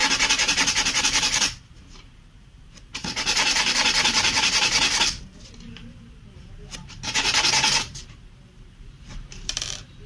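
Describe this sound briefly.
A golden shower tree (Cassia fistula) seed rubbed rapidly back and forth on 220-grit emery paper, in three bouts of fast rasping strokes, the last one short. The hard seed coat is being scarified so that the seed can take up water and germinate.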